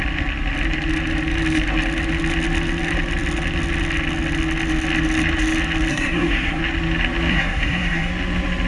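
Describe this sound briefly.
Ski-Doo Renegade XRS snowmobile engine running steadily while the sled rides along a trail, over a constant low rumble.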